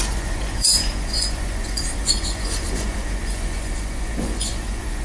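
A single sharp metallic clink about a second in, then a few faint light taps, as a piston ring is handled and set into a Harley Evolution cylinder bore to check its end gap. A low steady hum runs underneath.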